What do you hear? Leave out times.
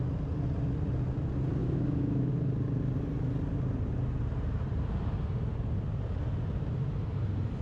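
Motorcycle engine running steadily with road noise while riding in traffic, a constant low hum.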